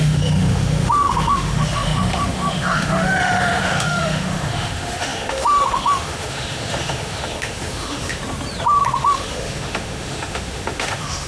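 Zebra doves calling: a fast trill of short repeated cooing notes about a second in, then two short bursts of the same notes near the middle and about three-quarters through. Small birds chirp throughout, a louder, longer call comes around three seconds in, and a few sharp clicks are heard.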